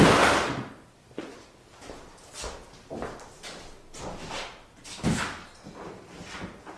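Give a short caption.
Hard-shell rifle cases being moved and set down out of view.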